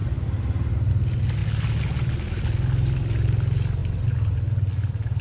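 Hot cooking water being poured out of a large steaming pot onto bare earth, splashing and trickling, with a low steady rumble underneath.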